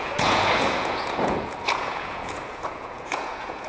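Sharp clacks of hockey sticks and puck on a hard court floor, echoing in a large gymnasium. A loud one comes about half a second in, then sparser, quieter ones near two, three and three and a half seconds.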